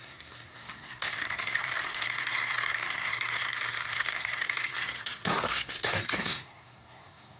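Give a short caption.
Battery-powered toy trains running on plastic track.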